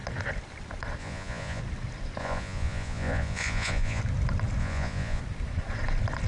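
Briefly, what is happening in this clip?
Low rumble of river water and wind on an action camera's microphone.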